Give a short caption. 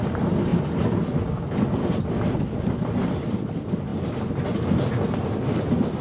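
Wheeled dog-sled training cart rolling fast over a gravel road behind a running dog team: a steady rumble and crunch of wheels on gravel.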